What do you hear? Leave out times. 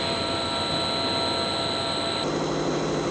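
Plastic square-mesh net extrusion machine running: a steady mechanical drone and hiss with a thin, steady high whine.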